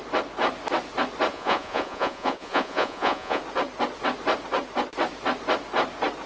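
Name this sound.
steam locomotive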